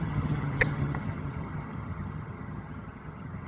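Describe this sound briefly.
A car passing on the street.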